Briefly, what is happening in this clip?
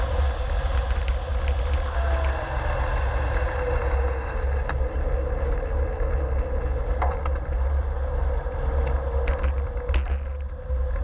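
Wind rushing over the microphone of a GoPro on a moving road bike.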